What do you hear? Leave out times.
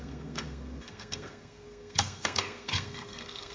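Small metal tools and parts of a metal model car kit clicking and tapping as a wheel nut is done up with a small nut driver and screws are turned with a hex key.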